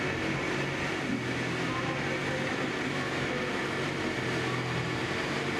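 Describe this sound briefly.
Gildemeister CTX500 Alpha CNC lathe running steadily while machining a small metal part under coolant: a constant machine hiss with a few steady whine tones and a low hum.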